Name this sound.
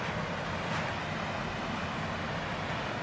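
waterfall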